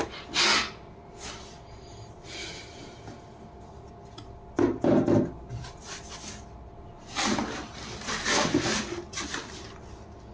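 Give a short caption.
A cardboard shoebox handled in cotton-gloved hands: irregular rubs and scrapes of glove on cardboard, with sharper knocks as the box is turned over and bumped on a wooden table.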